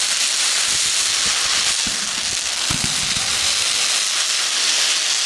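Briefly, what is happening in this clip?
Fireworks going off: a steady hiss of burning effects with scattered sharp bangs, about half a dozen over the stretch.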